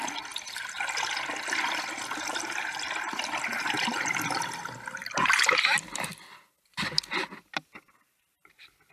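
Water rushing and bubbling past an underwater camera housing alongside a moving boat, surging louder for about a second as the camera comes up through the surface, then cutting off to a few scattered splashes and drips.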